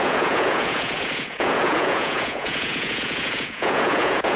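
Machine-gun fire in long sustained bursts, each a second or two long, with short breaks between them.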